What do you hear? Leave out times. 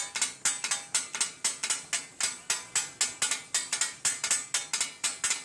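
Takatak: two flat metal spatula-cleavers struck rapidly and rhythmically on a large round iron tawa griddle, chopping and mixing meat and offal. A fast, steady, unbroken run of ringing metallic clacks.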